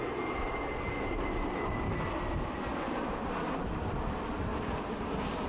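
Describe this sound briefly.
Jet noise from an Airbus A350 XWB's Rolls-Royce Trent XWB turbofans as the airliner passes overhead in a banking turn: a loud, steady rush with a thin high whine that slowly falls in pitch.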